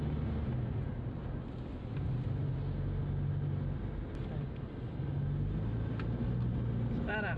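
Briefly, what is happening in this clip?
Car engine and road noise heard from inside the cabin while driving: a steady low hum that shifts pitch a couple of times as engine speed changes.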